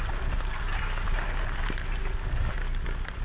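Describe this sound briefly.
Tall grass and crop stalks rustling and swishing against a mountain bike and its camera as the bike is pushed through dense vegetation, with scattered snaps and a low rumble underneath.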